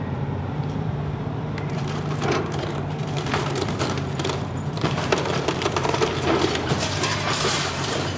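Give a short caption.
Hydraulic excavator's diesel engine running steadily while its bucket tears into a wood-frame house.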